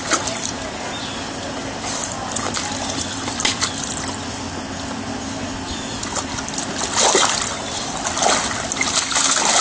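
Water splashing and sloshing in a shallow plastic kiddie pool as a large dog wades and moves around in it, with a steady trickle under it; the splashing gets louder about seven seconds in.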